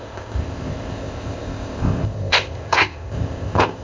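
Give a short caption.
A few sharp knocks.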